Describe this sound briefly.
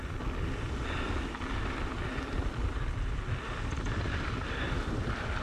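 Wind buffeting the microphone over the steady rumble and rattle of mountain bike tyres rolling fast on a gravel trail.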